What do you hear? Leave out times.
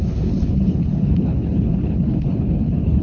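Steady low rumble of a moving passenger train heard from inside the carriage, with faint scattered clicks and rattles.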